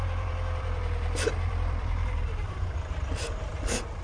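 A woman sobbing, with a faint wavering cry early on and three sharp gasping breaths, over a steady low rumble.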